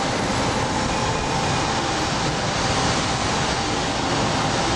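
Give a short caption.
Steady, loud machine-shop noise: a Hyd-Mech S-25P swing-frame horizontal band saw running, with a faint steady whine through the din.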